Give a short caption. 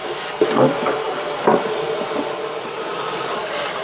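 Kitchen tap running steadily into a stainless steel sink while a stainless steel dog water bowl is scrubbed with a sponge, with a few knocks of the bowl.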